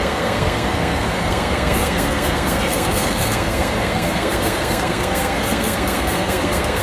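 Steady whooshing air noise with a low hum, like a running fan, and a faint irregular high crackle from about one and a half seconds in.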